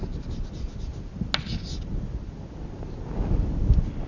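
Chalk writing on a chalkboard: light scratching strokes, with one sharp tap about one and a half seconds in.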